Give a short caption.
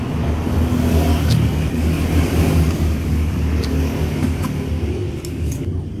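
A steady low motor rumble, like an engine running nearby, fills the background.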